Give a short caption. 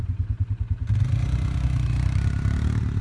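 Off-road vehicle engines: a close engine running with a steady low throb throughout, and a youth ATV's engine revving up and down at times as it rides through mud puddles.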